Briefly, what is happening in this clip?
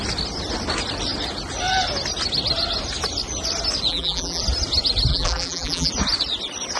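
Many small birds chirping rapidly and continuously.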